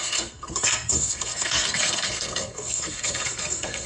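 A wire whisk beats a creamy cheese sauce in a stainless steel bowl. The wires scrape and click against the metal in quick strokes, with a few louder clinks in the first two seconds.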